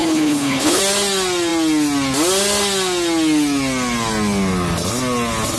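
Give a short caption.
Kawasaki Ninja RR 150's single-cylinder two-stroke engine, breathing through its stock exhaust with the internals bored out, being revved in repeated throttle blips.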